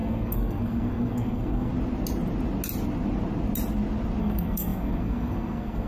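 Milky coffee poured from a metal tumbler over ice cubes in a tall glass, the ice clicking and cracking sharply several times at irregular intervals, over a low steady hum.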